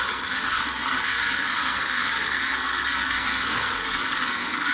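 Onboard sound of a three-wheel RC drift car running on a smooth concrete track. Its Surpass Rocket 13.5-turn brushless motor gives a high whine that rises again and again with the throttle, over a steady rush of tyre and wind noise.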